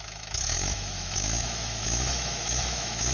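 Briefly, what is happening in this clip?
Mahindra 575 DI tractor's four-cylinder 2730 cc diesel engine working hard while pulling a heavily loaded sugarcane trolley.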